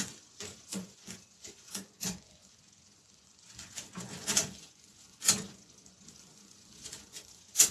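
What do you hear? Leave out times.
Bicycle drivetrain turned by hand on a workstand: chain running over the chainrings, rear derailleur and cassette.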